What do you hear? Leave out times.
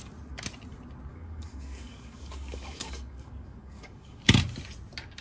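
Scattered metallic clicks and clinks of hand tools and sockets being handled as a socket is swapped onto a ratchet.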